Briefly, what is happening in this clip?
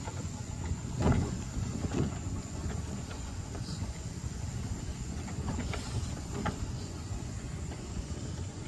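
Utility golf cart driving along a paved path: a steady low rumble from the tyres and body.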